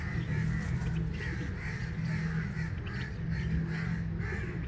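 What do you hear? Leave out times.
Many birds calling, a quick run of short repeated calls with no letup, over a steady low hum.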